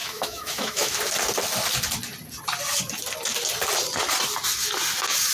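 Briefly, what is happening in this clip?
Plastic packaging of a diamond painting kit crinkling and rustling as it is handled, with many small clicks.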